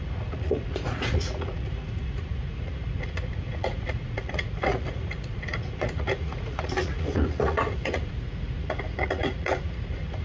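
Light, irregular clicks and ticks of hands handling wire ends and pushing them into the screw-terminal connectors on a controller circuit board, coming more often in the second half.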